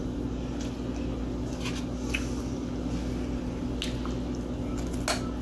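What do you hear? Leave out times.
Close-miked chewing and crunching of raw carrot sticks with ranch.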